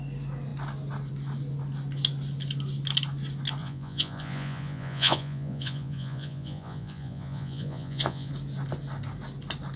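Utility knife blade cutting through a fairy castle cactus (Acanthocereus tetragonus) stem: irregular crunching clicks as the blade works through the fleshy ribs, over a steady low hum.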